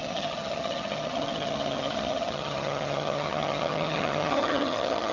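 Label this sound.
drill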